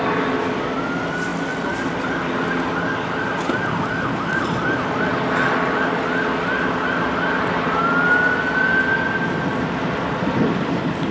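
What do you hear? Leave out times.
Emergency vehicle siren.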